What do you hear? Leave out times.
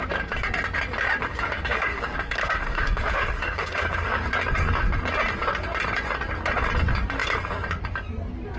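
Tin-can reel and metal parts of a homemade fishing rod being handled: irregular light metallic clicks, clinks and knocks.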